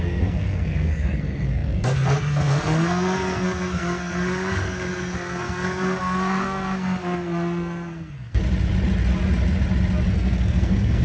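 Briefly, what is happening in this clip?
Drag-racing mini pickup truck engines revving hard. First an engine is held at high revs with a fast stutter. After a cut, an engine pulls away with its revs rising and dropping at each gear change.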